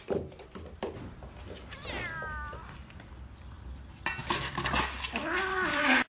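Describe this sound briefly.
A string of animal sounds.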